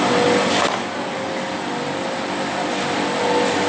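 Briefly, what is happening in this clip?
Steady mechanical background noise with a constant low hum and a thin high tone, like a running ventilation or air-conditioning unit.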